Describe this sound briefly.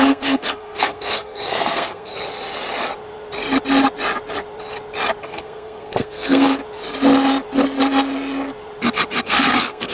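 Spindle gouge cutting a spinning wooden mallet blank on a wood lathe: irregular scraping bursts of shavings coming off, over the lathe's steady hum.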